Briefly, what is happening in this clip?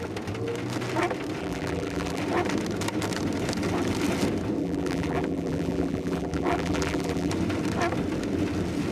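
Inside a Suzuki Swift's cabin driving in heavy rain: steady engine and tyre hum.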